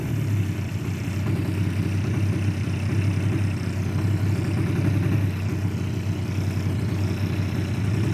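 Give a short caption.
DA-70 twin-cylinder two-stroke gas engine with a canister muffler, in a 120-inch RC Turbo Bushmaster held on the ground, run up.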